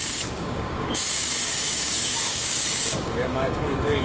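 Loud hissing in two bursts, the first lasting under a second and the second about two seconds, each starting and stopping abruptly.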